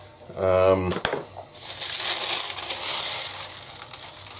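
A brief voice sound about a second in, then baking paper being pulled off its roll and spread out, a crisp papery rustling for a few seconds that fades near the end.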